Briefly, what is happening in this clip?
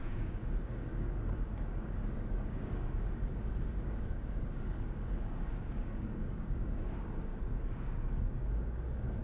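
Steady road and engine noise of a car cruising, heard from inside the cabin, with a deep low rumble underneath.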